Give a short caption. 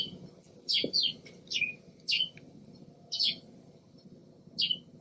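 A small bird chirping over and over.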